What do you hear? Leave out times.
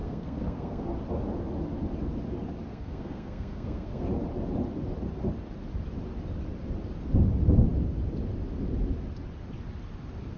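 Steady rain hiss.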